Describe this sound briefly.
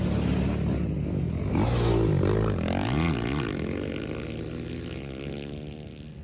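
Racing quads (sport ATVs) passing one after another on a dirt track, their engines revving up and dropping off as the riders work through the throttle. The engine pitch rises and falls as each quad comes by, several passes in a row.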